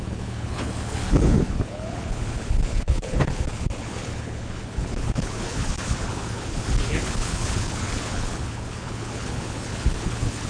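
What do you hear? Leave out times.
Wind buffeting the microphone on a moving boat, over the steady low hum of the sportfishing boat's engine and the wash of sea water.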